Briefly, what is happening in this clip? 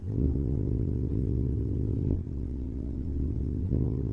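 A hummingbird's wings humming as it hovers close to the microphone: a steady low buzz, with a few short knocks.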